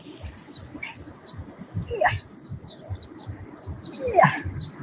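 Small birds chirping over and over, with faint knocks from gloved hands working a rubber moped tyre onto its rim. Two short sliding squeaks come about two and four seconds in, the second the loudest.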